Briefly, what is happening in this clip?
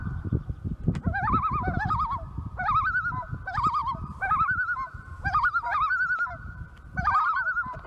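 Common loons calling.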